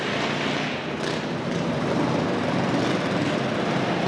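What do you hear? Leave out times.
Several racing mini bikes' small single-cylinder engines running hard together, their pitch rising and falling as riders throttle through the turns.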